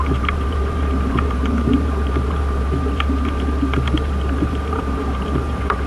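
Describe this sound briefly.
Underwater ambience recorded by a camera in the water over a coral reef.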